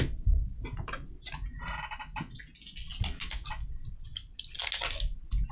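Trading cards and foil card packs being handled on a table: faint rustles and scattered short clicks and snaps, a sharp one about a third of half a second in and small clusters around three and four and a half seconds in.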